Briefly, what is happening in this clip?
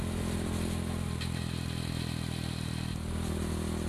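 Yamaha WR155R's 155 cc single-cylinder four-stroke engine running through a Norifumi Rocket 4 aftermarket exhaust while riding.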